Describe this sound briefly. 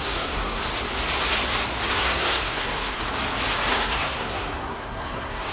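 Thin plastic bag rustling softly as it is handled and tipped, a steady crinkling hiss that swells a little a couple of times.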